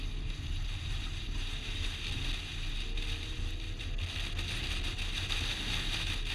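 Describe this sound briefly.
1987 Shelby GLHS's turbocharged 2.2-litre four-cylinder engine running hard at track speed, its note climbing slowly in several long pulls, under a loud steady rush of wind and road noise.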